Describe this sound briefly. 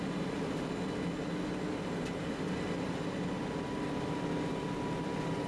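Detroit Diesel Series 50 engine and Allison VR-731 automatic transmission of a 1994 TMC RTS transit bus, heard from inside the cabin, running steadily, with a steady high whine over the low drone. The transmission's lock-up is not engaging.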